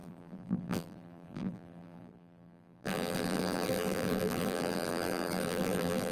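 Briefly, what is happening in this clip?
A series of separate clatters and knocks as biscuits go into a plastic food processor bowl.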